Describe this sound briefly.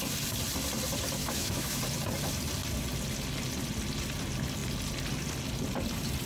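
Chicken breast searing in a frying pan of melted butter and bacon grease: a steady sizzle with scattered sharp pops and spits.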